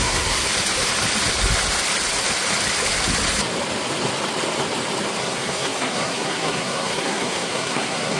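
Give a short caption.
Mountain stream running and splashing over rocks under melting ice and icicles, a steady rush of water.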